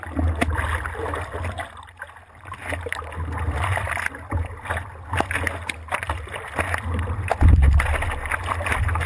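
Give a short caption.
Water rushing and spraying past a stand-up paddleboard riding a wave, with wind buffeting the board-mounted microphone.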